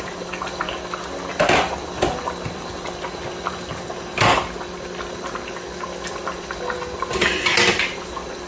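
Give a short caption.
A pot of pondu (cassava leaves) boiling steadily on the stove. Several sharp knocks of kitchenware against the pot come through it.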